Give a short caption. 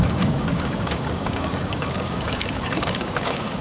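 Triple-transferator Stirling hot-air engine running: a rapid, uneven ticking over a steady low rumble.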